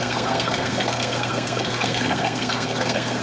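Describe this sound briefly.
Water trickling and splashing steadily down a small plaster model waterfall, with a steady low hum underneath.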